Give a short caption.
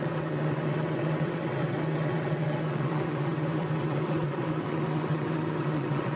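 Helicopter in flight heard from inside the cabin: the steady, loud drone of the engine and rotors.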